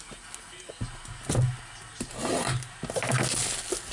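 Cardboard trading-card box being handled and opened by hand: a few separate knocks and scrapes, the loudest about one and a half seconds in and a cluster near the end.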